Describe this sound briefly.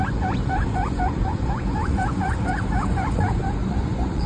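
Guinea pig wheeking.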